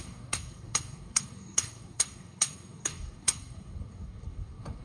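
Sharp, evenly spaced taps with a light metallic ring, about two and a half a second, stopping about three and a half seconds in, then one last tap near the end.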